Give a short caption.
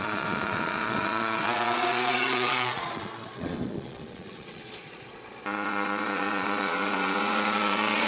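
A 50cc pocket bike engine catching just after being flooded.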